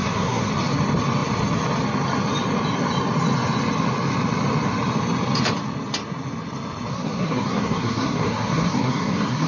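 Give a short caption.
Brazing torch flame hissing steadily as it heats a copper pipe joint on a freezer's refrigerant line.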